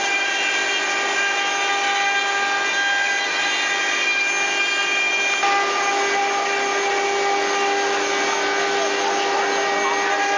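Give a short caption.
A multi-spindle 4-axis CNC wood-carving machine runs with its router spindles cutting into wooden blanks. It gives a steady whine of several high tones over a loud rasp of cutting.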